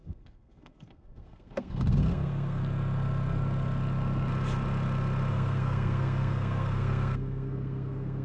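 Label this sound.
generator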